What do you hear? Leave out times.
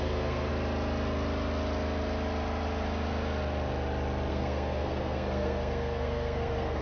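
Diesel engine of a pulling tractor running hard under load as it drags the weight-transfer sled, holding a steady pitch.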